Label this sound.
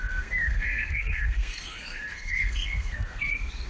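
bird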